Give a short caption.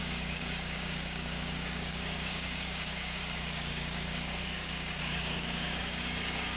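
TimberKing 1600 portable band sawmill running steadily, its engine driving the band blade through a pine log.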